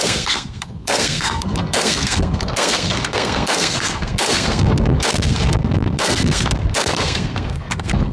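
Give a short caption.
Harrington & Richardson M16A1 5.56 mm rifle firing. A few scattered shots come first.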